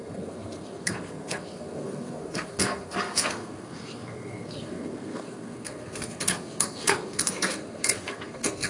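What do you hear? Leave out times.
Ratchet strap being cranked to draw a tractor's engine and transmission halves apart.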